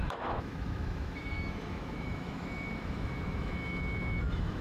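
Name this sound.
hammer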